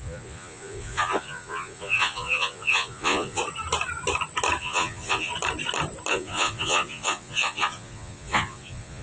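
A metal spoon stirring milk in a plastic cup, clicking against the cup in a quick regular run of about four clicks a second that stops near the end.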